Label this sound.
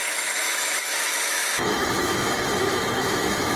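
metal lathe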